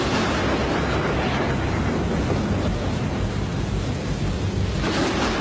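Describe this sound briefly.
Storm noise: a steady roar of wind and rain.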